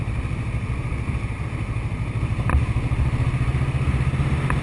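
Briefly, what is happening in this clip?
Wind rushing over a motorcycle-mounted camera with the bike's engine running underneath.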